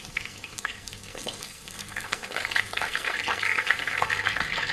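Oil sizzling and crackling in a frying pan as sesame-coated tuna fingers shallow-fry, growing louder about two seconds in.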